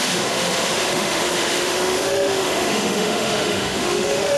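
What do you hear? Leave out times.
Forestry mulcher running with a steady high whine over engine noise.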